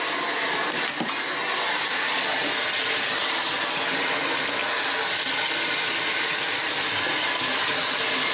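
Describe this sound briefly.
Kitchen tap running steadily into a stainless-steel sink while rubber-gloved hands are rinsed under the stream.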